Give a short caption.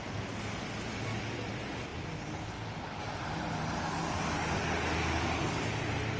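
Road traffic: motor vehicles passing one after another, engine and tyre noise swelling loud and fading several times, with voices mixed in.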